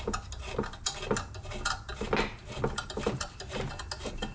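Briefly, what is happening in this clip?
A 3/8-16 hand tap in a T-handle tap wrench, turned by hand to clean up the threads of a brass anode holder held in a bench vise, making small clicks and scraping as it cuts.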